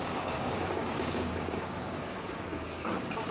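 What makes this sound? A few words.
vehicle engine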